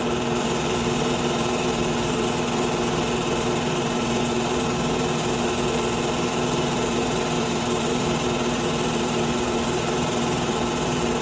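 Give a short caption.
Film projector running: a steady mechanical whir with a constant hum.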